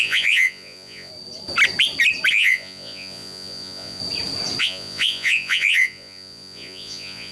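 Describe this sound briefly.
Red-whiskered bulbul singing.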